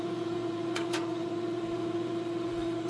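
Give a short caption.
SunGold 18 kW LFPV-series inverter charger humming steadily, powered up: one steady tone over a lower hum.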